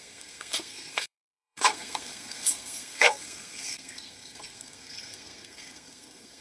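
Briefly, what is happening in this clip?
A metal spoon clinking and scraping against a frying pan as pasta is stirred and served, in scattered short taps over a faint steady hiss.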